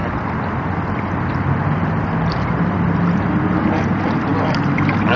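Steady low engine hum over outdoor wind-and-water noise, growing a little louder through the second half, with a few short duck quacks just before the end.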